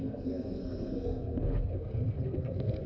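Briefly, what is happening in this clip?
Scuba diving underwater.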